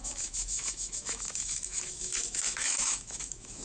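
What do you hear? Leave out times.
Packaging of a new brush-on nail glue being torn open and crinkled, in irregular short rustles and rips.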